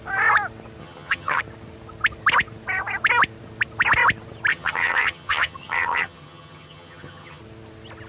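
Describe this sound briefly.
Quail calling.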